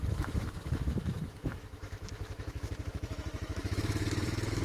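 Motorcycle engine running as the bike is ridden. Its pitch and level rise a little about four seconds in as it speeds up.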